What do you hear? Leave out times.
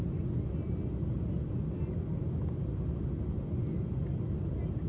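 Steady low roar inside the cabin of a Boeing 787-8 in flight: airflow over the fuselage and the hum of its two GEnx-1B turbofan engines, even and unchanging.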